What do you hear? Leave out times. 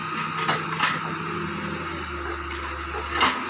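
Doosan DX140 excavator's diesel engine running steadily under hydraulic load while it digs a trench. A few sharp knocks and scrapes come as the bucket works in the soil.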